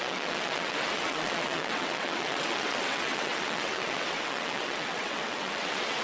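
Ocean surf breaking on the reef: a steady, even wash of waves.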